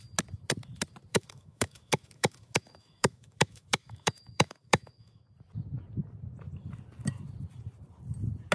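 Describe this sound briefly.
Hatchet chopping a wooden pole on a stump, cutting it to a point.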